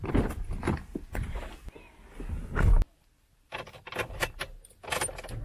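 Ford pickup truck door handle clicking, a series of knocks and a heavy thud as the door is worked, then keys jangling in the ignition. The engine starts about five seconds in and settles into a steady low idle.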